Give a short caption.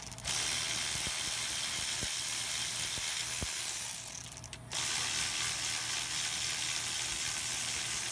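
Cordless power ratchet with a 12 mm socket on an extension, spinning out the front brake caliper bolts.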